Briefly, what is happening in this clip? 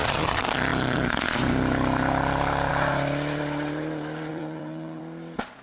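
Mitsubishi Lancer Evolution rally car approaching and passing at speed.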